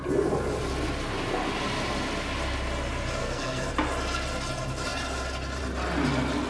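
Commercial flush-valve (flushometer) toilet flushing: a steady rush of water lasting about seven seconds, with a sharp click about halfway through, cutting off near the end.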